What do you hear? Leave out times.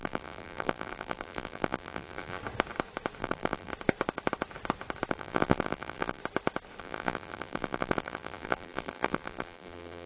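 Sealey 180 MIG welder running an arc on a steel plate.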